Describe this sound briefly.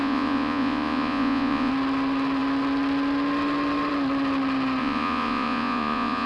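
Honda CBR600 F2's inline-four engine running at steady cruising revs.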